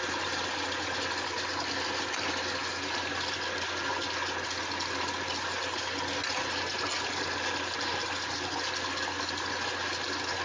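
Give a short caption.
Kitchen tap running steadily into the sink during hand dishwashing, with three short sharp clinks of dishware spread through it.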